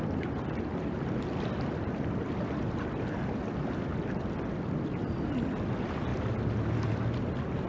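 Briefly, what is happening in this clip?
Steady low rush of the river's flowing water.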